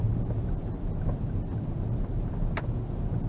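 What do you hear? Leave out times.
Škoda Superb II's 3.6-litre VR6 and its tyres on a snow-packed road, heard from inside the cabin as a steady low rumble with a faint engine tone drifting up and down.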